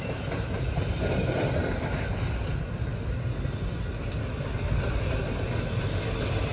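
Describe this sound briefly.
Double-stack intermodal freight cars rolling past: a steady rumble of wheels on rail, with short high-pitched wheel squeals coming and going.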